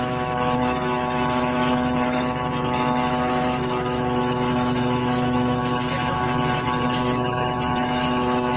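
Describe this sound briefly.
Small propeller plane's engine heard from the cabin, running at a low steady speed.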